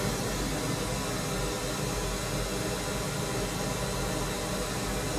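Pink noise test signal played through a single studio monitor (the right speaker of monitor pair A), a steady even hiss with nothing else over it. It is the level-calibration signal, measuring at about 75 dB SPL at the listening position.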